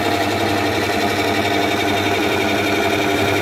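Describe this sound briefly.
Small bench lathe's electric motor running steadily, a hum with several held tones, as it spins a steel drill-press column being polished with a cloth.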